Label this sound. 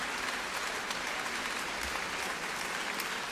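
audience applause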